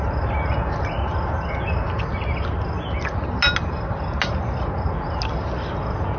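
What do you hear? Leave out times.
Metal spoon clinking against a ceramic bowl while eating.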